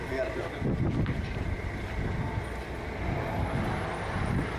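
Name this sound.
engine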